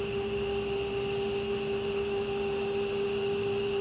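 F-15 Eagle jets running on the ground at idle: a steady jet whine with a constant hum underneath, holding one pitch.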